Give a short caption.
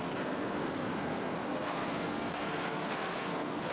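Loud, steady din of factory machinery running in a hide-processing hall.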